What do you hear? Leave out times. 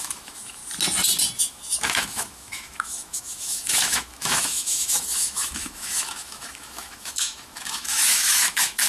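A freshly sharpened Samura kitchen knife slicing through a hand-held sheet of paper, over and over.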